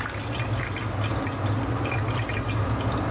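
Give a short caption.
Beef and chicken stock poured from a plastic container into a stainless steel saucepan of lamb shanks and vegetables, the liquid splashing as the pot fills. A steady low hum runs underneath.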